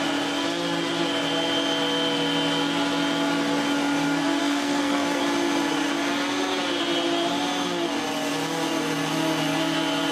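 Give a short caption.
Prolux CTX water-filtration canister vacuum running steadily.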